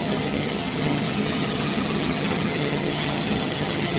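Steady low rumble with a hiss of outdoor background noise, with no distinct event.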